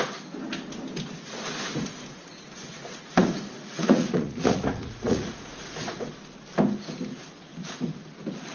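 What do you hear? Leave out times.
Handling noise from fitting a wheeled kayak cart to the plastic hull of a Fury One fishing kayak: irregular clunks, knocks and rattles.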